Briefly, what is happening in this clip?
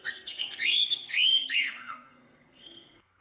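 Cockatiel singing.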